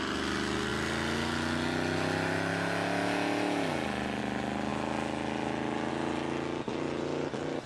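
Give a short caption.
A vehicle engine accelerating hard.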